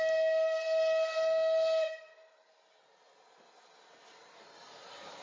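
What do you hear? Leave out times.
Steam whistle of SR 'Battle of Britain' class 4-6-2 locomotive no. 34053 'Sir Keith Park'.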